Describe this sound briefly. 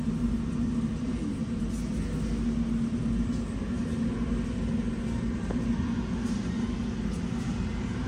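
Steady low rumble with a constant low hum underneath: the background noise of a large store aisle.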